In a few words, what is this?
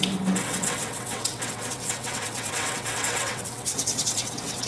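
water tap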